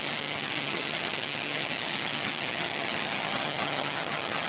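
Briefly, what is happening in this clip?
Waterfall in flood, with muddy monsoon water pouring over broad rock ledges and cascades: a steady, even rush of water.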